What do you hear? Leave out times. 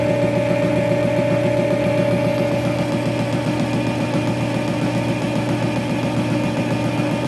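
Metal lathe running with a high-speed steel boring bar taking an interrupted cut through a keyed sprocket bore: a rapid, regular beat each time the tool crosses the keyway, over the steady running of the lathe.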